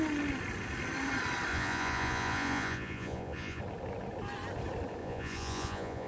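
Huina 1593 radio-controlled excavator's small electric motors whining as the boom and bucket move, the whine rising and falling in pitch, then turning lighter and rougher about halfway through. A short 'ooh' from a voice opens it.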